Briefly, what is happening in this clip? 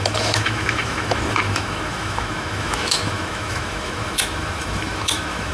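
Cats crunching dry kibble.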